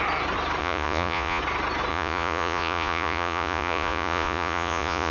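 Small engine of a homemade mini tractor wood saw running steadily, with a fast, even low chugging pulse.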